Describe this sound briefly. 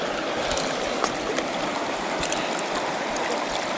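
Shallow river water running steadily past, with a few faint splashes.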